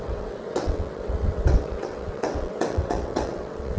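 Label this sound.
marker tapping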